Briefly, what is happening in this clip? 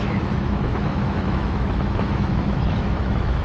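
Steady low outdoor rumble with a hiss above it, with a few faint high chirps here and there.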